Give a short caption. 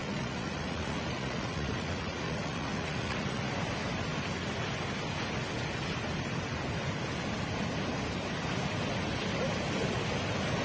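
Floodwater rushing in a fast, turbulent torrent.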